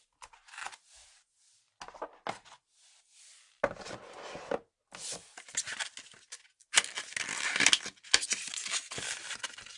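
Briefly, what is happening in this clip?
Paper and cardboard packaging of a tablet box being handled and torn open, a run of rustling, scraping and tearing with sharp clicks.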